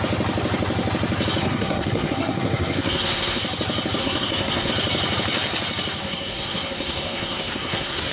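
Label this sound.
bandsaw mill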